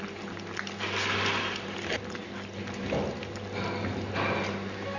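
Several cats eating wet cat food from one bowl: wet chewing and lapping with many small clicks, over a steady low hum.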